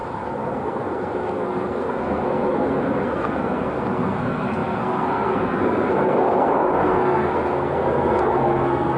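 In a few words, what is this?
jet engine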